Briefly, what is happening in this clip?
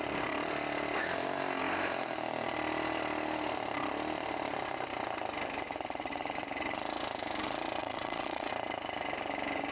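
X18 super pocket bike's small engine running under dense wind noise on the helmet-mounted microphone.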